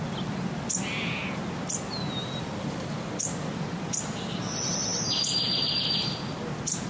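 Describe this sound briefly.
Songbirds chirping.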